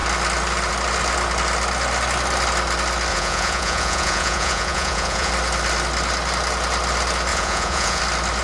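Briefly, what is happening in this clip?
Caterpillar 3306 six-cylinder diesel of a 1979 Caterpillar 12G motor grader running steadily at idle, with a steady whine above the engine note.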